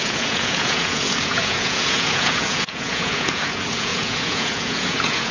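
Crawfish frying in butter with garlic and onion in a hot pot, giving a loud, steady sizzle that dips briefly about two and a half seconds in.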